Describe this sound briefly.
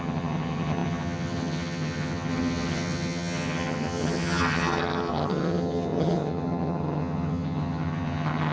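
Classic motocross motorcycles racing, their engines revving up and down as riders pass, with more than one bike heard at once at times.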